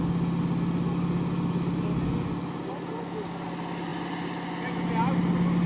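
Portable fire-brigade motor pump engine running steadily, with a constant hum, while drawing water through a suction hose. It is slightly quieter through the middle and comes back up near the end.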